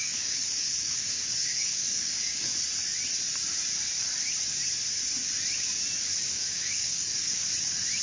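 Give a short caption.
A steady, high-pitched chorus of insects shrilling without a break, with faint short chirps scattered over it.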